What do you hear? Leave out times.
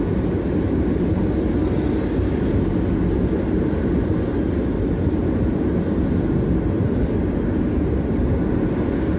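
Steady low rumble of a car driving through a long road tunnel, heard from inside the cabin: road and engine noise.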